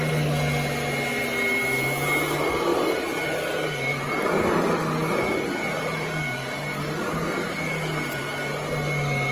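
Royal commercial upright vacuum cleaner running over carpet: a steady motor hum with a thin high whine above it. The sound shifts a little every second or two as the machine is pushed back and forth.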